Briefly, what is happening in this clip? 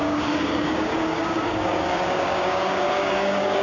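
A pack of street stock race cars running at speed on a dirt oval, several engines loud and steady together, their pitch slowly rising and falling as the cars come by and go round the track.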